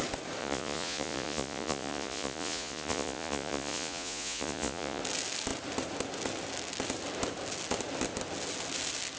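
Fireworks going off in quick succession: a dense crackle cut by many sharp bangs, one after another with no break.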